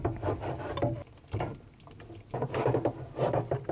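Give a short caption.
Kitchen handling sounds.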